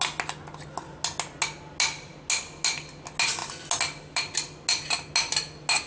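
Metal spoon clinking against a glass bowl, about three sharp clinks a second with a short ring, as thick yogurt marinade is scraped out of the bowl.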